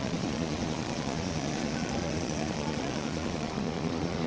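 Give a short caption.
Steady rumble of engines running amid the general din of a busy fish landing floor.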